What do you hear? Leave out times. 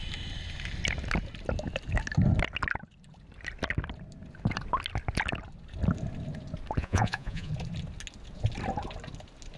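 Underwater ambience heard through the diver's camera.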